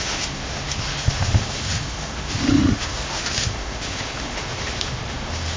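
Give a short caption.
Outdoor ambience at a lake.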